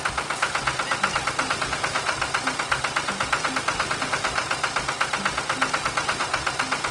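Tractor engine chugging steadily with rapid, even beats.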